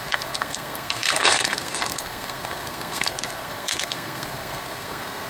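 Plastic candy bag crinkling as it is picked up and turned over in the hand: short irregular crackles, a cluster in the first half and the loudest about three and a half seconds in.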